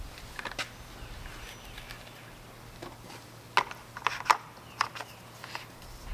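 Scattered light plastic clicks and taps as a plastic oil funnel is lifted out of the oil filler neck on top of a stopped Mercury 75 HP outboard and handled, with a cluster of sharper clicks about three and a half seconds in.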